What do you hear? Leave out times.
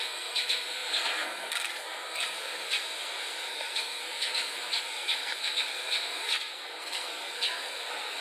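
Fiber laser cutter cutting 4.5 mm carbon steel plate.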